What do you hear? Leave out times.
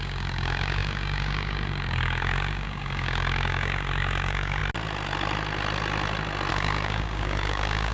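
Ford farm tractors' diesel engines running steadily under load as they blade and plough soil.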